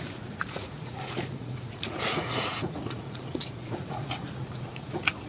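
Fingers mixing rice and food on a plate: faint, soft sticky squishes and small clicks, with a brief louder rustle about two seconds in.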